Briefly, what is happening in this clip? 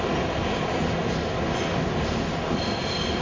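New York City subway train running, heard from inside the car: a loud, steady noise of wheels on the track.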